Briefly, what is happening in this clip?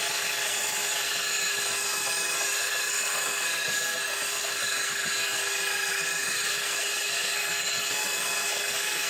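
Ryobi 3x18-inch belt sander running continuously with a steady whine as it sands the face of a log round.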